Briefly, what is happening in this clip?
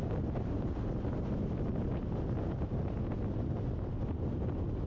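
Steady wind and road noise from a car driving at highway speed, with wind rushing over the microphone. It holds an even level throughout.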